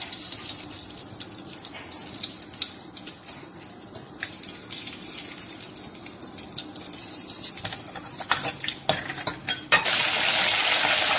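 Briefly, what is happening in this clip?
Whole garam masala crackling in hot oil in a metal kadai, with a ladle scraping the pan.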